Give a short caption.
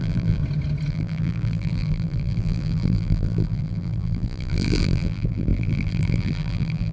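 Jeep Wrangler engine running at a steady low note as it crawls slowly over loose sand mounds.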